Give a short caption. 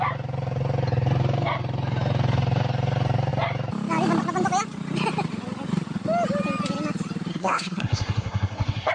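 Motorcycle engine of a sidecar tricycle running steadily under way, heard from inside the sidecar.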